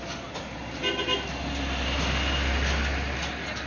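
A motor vehicle passing close by on a street: its engine rumble and road noise swell to a peak between two and three seconds in and then fade. A short horn toot sounds about a second in.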